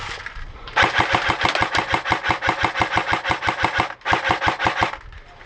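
Airsoft rifle firing on full auto: a rapid, even rattle of shots, about a dozen a second, in one burst of about three seconds and then a second, shorter burst of about one second.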